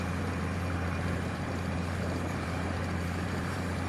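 Bruce SGV-300 hydraulic vibratory hammer running steadily, vibrating a steel sheet pile into the ground: a loud, even, low hum with a rattling noise over it.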